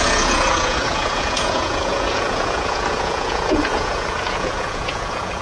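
Nissan Navara pickup's engine running as it slowly pulls away towing a car on wheel dollies, with one short thump about three and a half seconds in. The sound fades out at the very end.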